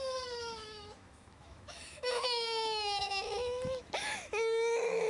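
A young child crying in three long wails, the first falling in pitch and the last two louder. The parent puts the crying down to fear of the dark under the blanket.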